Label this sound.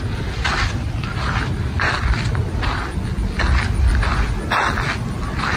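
footsteps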